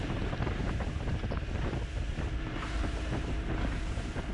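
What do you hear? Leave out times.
Wind buffeting the microphone over the steady drone of a Mariner outboard motor running at speed and the rush of its churning wake.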